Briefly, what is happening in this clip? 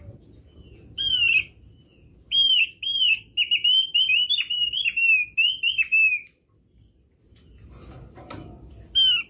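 Javan grey-throated white-eye (opior jawa) calling with short, clear, arching whistled notes.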